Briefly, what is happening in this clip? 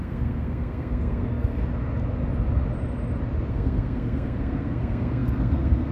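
Steady road traffic: cars and a bus driving past, a continuous low rumble.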